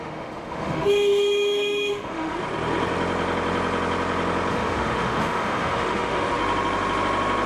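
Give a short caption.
Forklift with a paper roll clamp attachment running.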